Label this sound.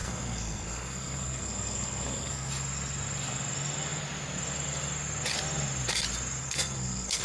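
hoe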